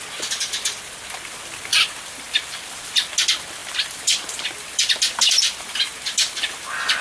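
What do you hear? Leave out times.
Eurasian tree sparrows chirping on and off, with several bursts of fast chattering calls that are the loudest sounds, over a steady faint hiss of rain.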